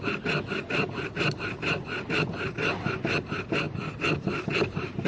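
Bushcraft knife (Dulo Knives Woody) shaving thin curls off a dry, weathered wooden stick, carving a feather stick for tinder: short scraping strokes, about four a second, in an even rhythm.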